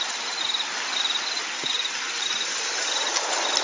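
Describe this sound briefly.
Night ambience.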